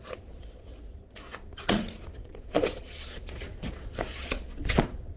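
Scissors snipping plastic cable ties, then foam packing padding rustling and crinkling as it is pulled off a bicycle frame: irregular sharp snips and clicks among short bouts of rustling.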